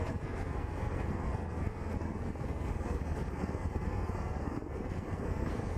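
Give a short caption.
Yamaha XT660Z Ténéré's single-cylinder four-stroke engine running steadily under way on a dirt road, with a continuous rumble and noise.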